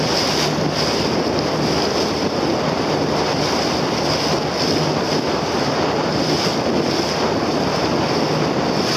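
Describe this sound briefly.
Wind buffeting the microphone over choppy sea water rushing past a boat's hull, with a steady low hum underneath.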